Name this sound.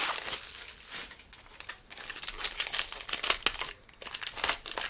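foil wrapper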